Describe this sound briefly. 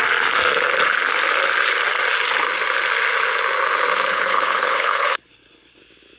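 Handheld battery milk frother whisking coffee in a ceramic mug.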